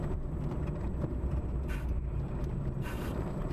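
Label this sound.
vehicle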